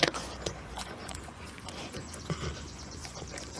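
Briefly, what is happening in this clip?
Rottweiler gnawing on a giant scapula bone: irregular crunches and scrapes of teeth on bone.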